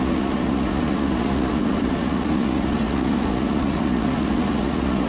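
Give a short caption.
A wood-burning stove with logs burning behind its closed glass door: a steady low rumble, with a few faint ticks.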